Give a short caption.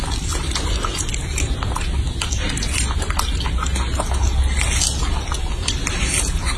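Baby macaque chewing and biting into strawberries: scattered short, wet smacking clicks, irregular throughout, over a steady low hum.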